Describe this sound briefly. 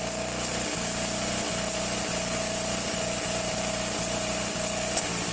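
1959 Fiat 500's 479 cc air-cooled twin-cylinder engine, freshly rebuilt with a new camshaft and lifters, running on a test stand. It runs pretty rough.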